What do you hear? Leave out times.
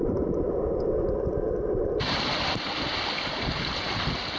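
Underwater sound through a camera's waterproof housing: muffled water movement and gurgling with many scattered sharp clicks.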